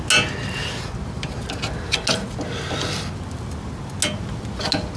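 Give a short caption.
A screwdriver and a slim steel tool prying and scraping at the top of a ride-on mower's front steering kingpin: irregular sharp metal clicks with scraping between them.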